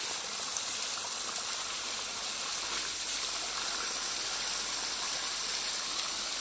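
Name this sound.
water hose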